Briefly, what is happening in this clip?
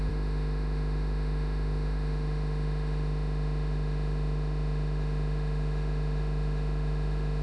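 Steady electrical mains hum, a low buzz with many overtones.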